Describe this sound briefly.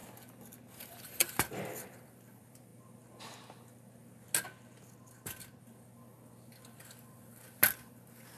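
A handful of sharp light knocks and clinks at irregular intervals.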